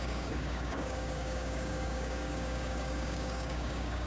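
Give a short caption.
Oberg oil filter and scrap metal shear baler running its compression cycle.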